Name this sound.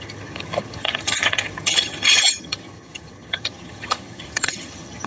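metal tools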